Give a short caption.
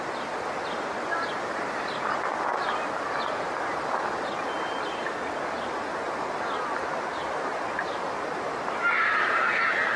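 Outdoor ambience with birds calling.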